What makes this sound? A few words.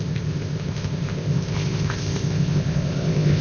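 engine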